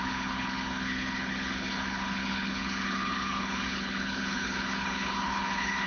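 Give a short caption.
Suzuki Carry mini truck's hard-dump hydraulic lift running: a steady whine with the engine running as the big cylinder raises the heavy-duty bed.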